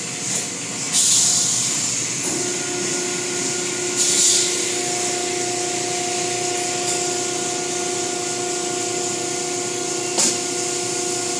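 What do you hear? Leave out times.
Automatic tunnel car wash heard from inside the car: a steady hum of the wash machinery with a few held tones that shift, water spray hissing against the glass in waves, and rotating brushes and cloth strips slapping the car with several sharp knocks.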